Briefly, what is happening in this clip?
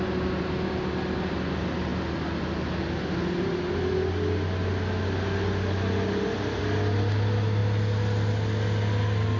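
Heavy engine of a Terex truck crane running steadily.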